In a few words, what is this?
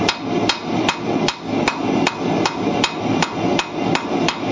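hammer on anvil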